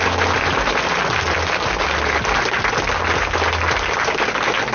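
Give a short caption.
Sumitomo hydraulic crawler excavator moving through a wet, brushy creek bed: a dense crackling clatter of tracks and crushed vegetation over a low engine rumble that swells and fades.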